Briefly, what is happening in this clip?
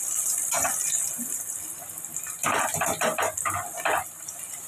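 Taro pieces shallow-frying in hot oil in a steel pan: a steady sizzle.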